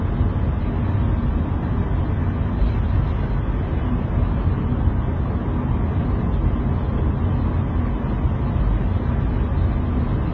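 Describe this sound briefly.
Steady low rumble of a vehicle driving on the road, engine and road noise together.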